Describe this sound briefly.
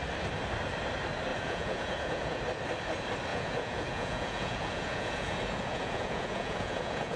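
Freight train of Herzog open-top hopper cars rolling steadily past, a continuous loud rumble of steel wheels on rail.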